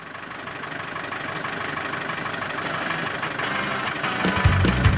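Land Rover Defender's 300Tdi 2.5-litre four-cylinder turbodiesel idling, fading up from silence and growing steadily louder. A heavy bass beat comes in about four and a half seconds in and becomes the loudest sound.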